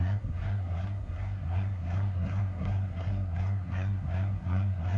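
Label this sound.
tractor engine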